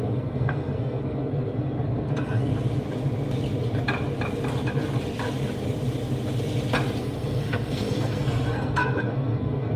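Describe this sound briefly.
A slotted metal turner scraping and tapping against a non-stick frying pan as pancakes are turned and pressed.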